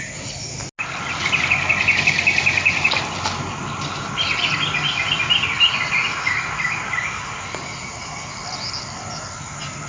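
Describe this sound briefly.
Tropical forest ambience: two runs of rapid, high chirping trills.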